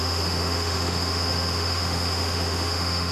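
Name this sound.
tractor engine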